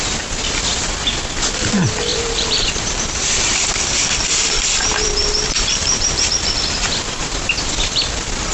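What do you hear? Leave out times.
Birds chirping and trilling over a faint outdoor background, with small scattered clicks and rustles.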